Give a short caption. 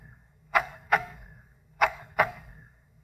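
Gyuto chef's knife chopping on a wooden cutting board.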